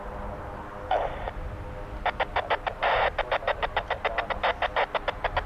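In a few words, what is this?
radio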